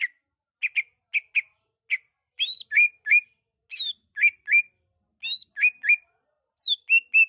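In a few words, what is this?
leafbird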